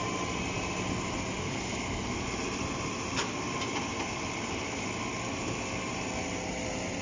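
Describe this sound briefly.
Caterpillar hydraulic excavator's diesel engine running steadily as the bucket works through bamboo and brush.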